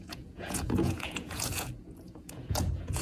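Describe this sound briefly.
Translucent pink glitter slime being squeezed, poked and stretched by hand, giving a fast, irregular run of crackling pops and clicks.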